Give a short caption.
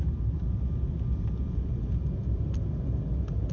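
Steady low rumble of a jet airliner's cabin on final approach and landing.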